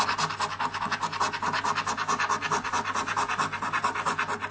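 A coin scraping the silver coating off a Money Multiplier scratchcard in quick, even back-and-forth strokes, about eight a second.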